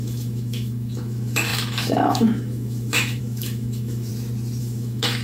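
Hand-handling sounds of jute twine being wound around a candy cane decoration: soft rustles and a few light clinks and taps, busiest about one and a half to two and a half seconds in, over a steady low hum.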